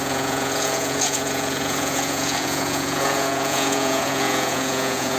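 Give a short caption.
Mahindra Yuvo 575 tractor's diesel engine running steadily under load while driving a PTO shredder that chews up coconut fronds.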